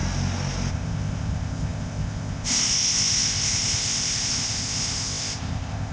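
Norfolk and Western Class J No. 611 steam locomotive moving slowly with a steady low rumble. About two and a half seconds in, a loud hiss starts abruptly, runs for about three seconds, then cuts off sharply.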